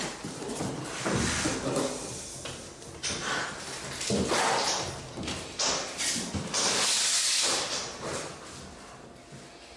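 Irregular thumps, knocks and scraping rustles as a capuchin monkey climbs and jumps on wire grid panels fixed over plywood on the wall. The knocks come thickest in the middle of the stretch, with a longer hissing scrape near the end, and fade out at the close.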